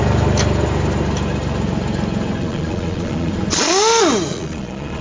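A pickup truck's engine idling steadily. Then, about three and a half seconds in, a cordless power wrench whirs briefly, its whine rising and falling as it spins a wheel's lug nut.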